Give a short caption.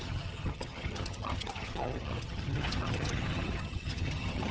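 Wind buffeting the action-camera microphone over the rumble of a Polygon Siskiu T8 mountain bike's tyres rolling fast down a dirt trail, with frequent knocks and rattles from the bike over rough ground.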